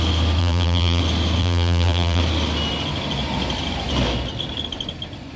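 Household rice milling machine running with a strong steady low hum and a high whine; the hum stops about halfway through and the sound then fades away.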